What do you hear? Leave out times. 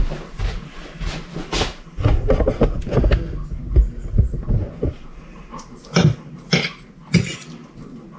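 A metal fork on a ceramic plate.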